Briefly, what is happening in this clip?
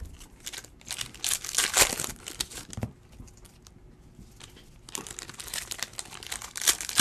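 Foil wrappers of Upper Deck hockey card packs being crinkled and torn open by hand: an irregular run of crackling rustles.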